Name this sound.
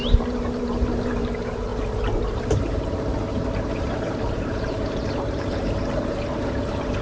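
boat motor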